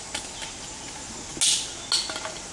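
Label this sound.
snaps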